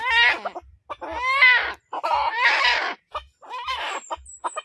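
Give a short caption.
A trapped rooster, a domestic chicken crossed with red junglefowl, squawking in alarm as it is grabbed and handled.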